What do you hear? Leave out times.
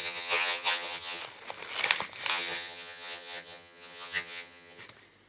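Knife cutting a slice from a chocolate-glazed Bird's milk cake and lifting it out.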